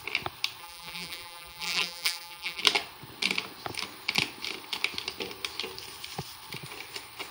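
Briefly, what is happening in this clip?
Bicycle chain links clicking and rattling faintly as the chain is handled and moved by hand: a run of light, irregular clicks.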